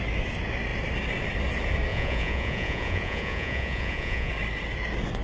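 Steady rushing of wastewater pouring out of a broken sewage pipe onto the sand, with a low wind rumble on the microphone.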